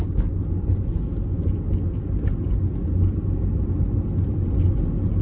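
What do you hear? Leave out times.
Car driving on a paved road: a steady low rumble of engine and tyre noise heard from inside the cabin.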